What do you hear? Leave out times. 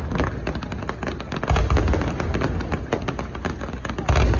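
Aerial fireworks shells bursting.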